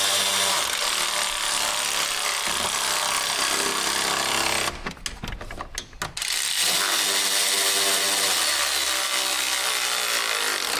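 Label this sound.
power tool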